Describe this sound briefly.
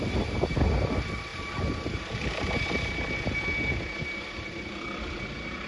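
Rescue helicopter's rotor and engines running as it climbs away with a rescuer slung on a long line.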